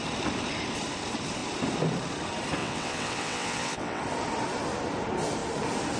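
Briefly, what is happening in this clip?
Steady, loud factory-floor noise of a plastic-bag workshop: machinery running with a continuous din.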